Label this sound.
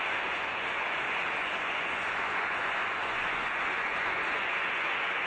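applause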